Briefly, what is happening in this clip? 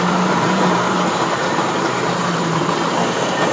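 Electric model railway train hauling coaches along the layout's track.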